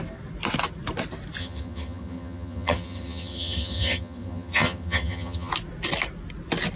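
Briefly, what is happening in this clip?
Paper stickers and planner pages being handled on a desk.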